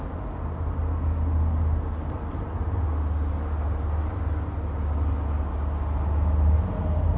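Steady low background rumble, with no distinct events.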